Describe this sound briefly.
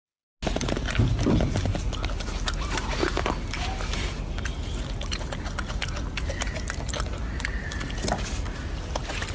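Golden snub-nosed monkeys handling food close by: scattered small clicks and rustles over a steady low rumble like wind on the microphone.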